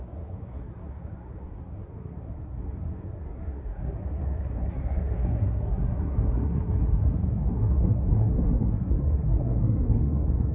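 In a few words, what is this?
jet airliner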